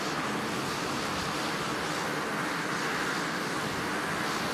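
The twin Pratt & Whitney Canada PT6A-65SC turboprop engines of a Cessna SkyCourier running steadily with the propellers turning as the aircraft taxis, a constant drone.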